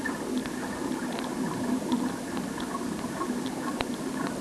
Pušyno g., Utena, Lithuania - Heartbeat of Nature LAKE ICE
Heartbeat of Nature LAKE ICE